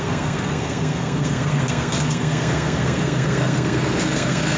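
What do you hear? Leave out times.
Scattered sharp metal clinks of a wrench working on the fuel injector of a 186F air-cooled diesel engine, over a steady low hum.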